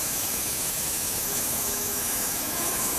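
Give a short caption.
Homemade wide-cut bandsaw mill sawing through a row of elm cants side by side: a steady hiss of the band blade cutting the wood, with faint steady tones underneath from the running saw.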